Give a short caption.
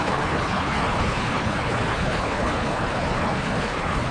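Steady urban ambience.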